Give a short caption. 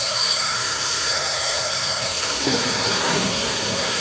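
Small electric hydraulic pump of an RC Caterpillar M322D model excavator running with a steady whine while the boom and arm move, with a few sharp clicks.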